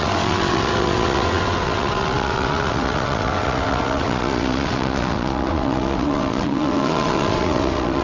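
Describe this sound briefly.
Dirt-track stock car's engine heard from inside the cockpit, running hard under load.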